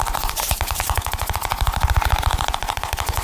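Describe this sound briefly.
Rapid tapping on a snus box.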